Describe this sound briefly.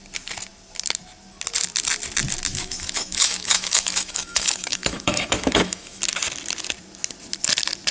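Foil wrapper of a Topps Chrome baseball card pack crinkling and tearing as it is opened and the cards are pulled out and handled.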